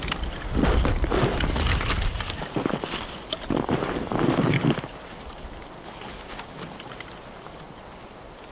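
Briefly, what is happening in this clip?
Wind buffeting the microphone, with small crackles and rustles from a smouldering bundle of dry twig tinder as it catches and is handled.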